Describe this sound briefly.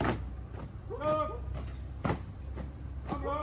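A large group of people walking and jogging past on a street.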